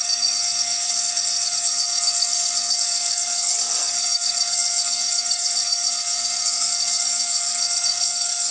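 High-speed CNC milling spindle, spun at around 40,000 rpm, running at a constant speed with a steady whine and a high hiss as its freshly sharpened cutter engraves the glass of a beer bottle.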